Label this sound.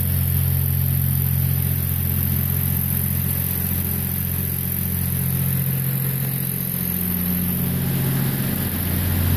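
truck engine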